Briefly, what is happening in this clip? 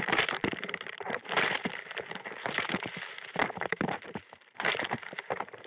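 Gravel and rocks up to about 1½ inches clashing and rattling against the steel nozzle of a Model 625 HD P hand suction dredge as they are sucked in, heard underwater as a dense run of irregular clacks and knocks.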